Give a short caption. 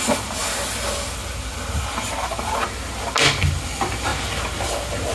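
Sheets of leather handled and shuffled on a desk: faint rustling and sliding.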